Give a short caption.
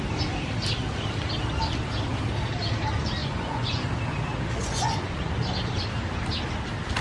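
Hands kneading and rubbing raw octopus in a metal bowl of water to clean it, with wet squelching and splashing. Small birds chirp over and over throughout.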